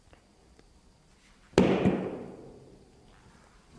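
A vaulting pole's far end slapping down onto the runway in a snap plant drill: one sharp, loud smack a little under two seconds in, with a quick second hit right after and a ringing tail that dies away over about a second.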